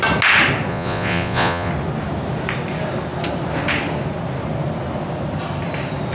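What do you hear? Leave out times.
Break shot in Chinese eight-ball (heyball).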